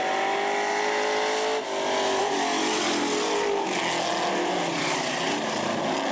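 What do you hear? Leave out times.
Racing engines of dirt-track super trucks (pickup-bodied race trucks) running hard on the oval, their pitch rising and falling over and over as the trucks accelerate and back off, over a steady hiss of track noise.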